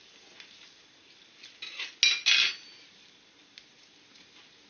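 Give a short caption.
Bread frying faintly in a pan, under scattered clinks and clatters of a spoon against a plate, a cheese tub and the frying pan while a sandwich is assembled and pressed.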